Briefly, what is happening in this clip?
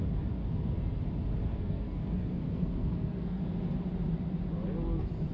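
Airbus A320's jet engines at taxi power heard from inside the cabin over the wing.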